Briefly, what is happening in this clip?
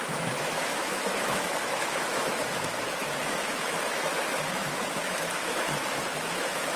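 A shallow river running fast over stones in a riffle, making a steady, even babbling rush of water.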